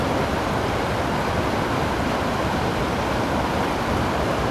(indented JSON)
{
  "title": "Sanxia River, Sanxia Dist., New Taipei City - The sound of water streams",
  "date": "2012-07-08 07:15:00",
  "description": "The sound of water streams\nSony PCM D50",
  "latitude": "24.93",
  "longitude": "121.37",
  "altitude": "39",
  "timezone": "Asia/Taipei"
}